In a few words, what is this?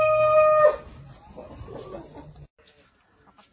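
rooster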